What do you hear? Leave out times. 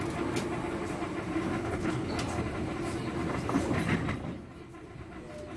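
Class 317/6 electric multiple unit running along the line, heard from inside the carriage.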